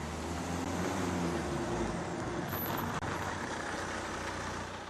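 A saloon-car taxi driving up close and pulling up alongside: engine and tyre noise that swells loud in the first second, then eases off near the end.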